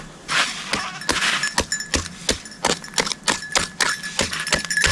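Fast, sharp strikes of a hand tool chopping a hole through thick, wet lake ice, about four blows a second, starting about a second in. The hole is being hacked out by hand because there is no ice auger.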